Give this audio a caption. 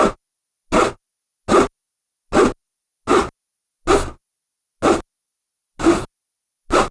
Sound effects > Objects / House appliances
SWSH-Blue Snowball Microphone, CU Swishes, Simulated Using Nails On Plastic Tray 02 Nicholas Judy TDC
Swishes. Simulated using fingernails scratching a plastic tray.